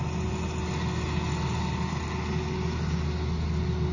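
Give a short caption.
Tata Hitachi Zaxis 220 excavator's diesel engine running steadily under working load.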